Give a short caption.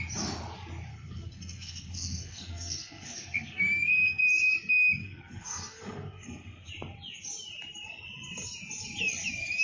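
Young hen calling.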